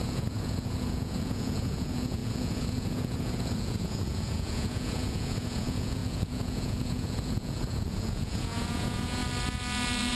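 Mini hexacopter drone's electric motors and propellers humming steadily, heard up close from the camera on board, with wind rushing over the microphone. About eight and a half seconds in, a higher whine joins the hum.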